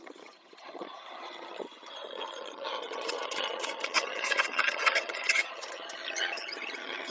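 Water running from a garden hose onto stone steps while a straw broom scrubs them. The water gets louder about two seconds in, with short scratchy broom strokes over it.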